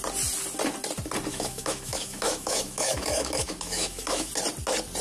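A steel spoon stirring and scraping scrambled egg around a hot metal pan, with repeated irregular clicks and scrapes of metal on metal, over a light sizzle of the egg frying in oil as it sets.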